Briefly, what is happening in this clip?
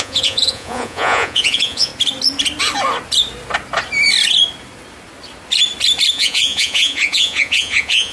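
Javan myna singing: a varied run of harsh, rapid clicking chatter mixed with whistled notes.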